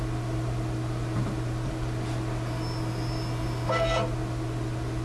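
Steady low hum of a Kudo3D Titan 1 DLP resin 3D printer running mid-print, with a short brief sound about three and a half seconds in.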